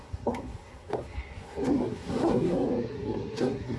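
Loose scrap sheet-metal panels being picked up and handled on sand: a few sharp knocks, and a rough scraping lasting over a second in the middle.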